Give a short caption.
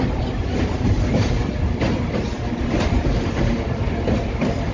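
Passenger train cars rolling along the track, heard from an open car: a steady rumble with wheels clicking and clacking over the rail joints.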